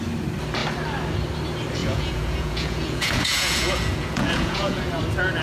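Steady low room hum with faint voices, broken by a short loud rushing noise a little over three seconds in and a sharp thump about a second later.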